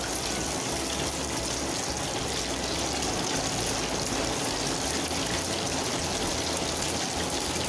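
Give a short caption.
Thin egg batter frying in hot oil in a wok.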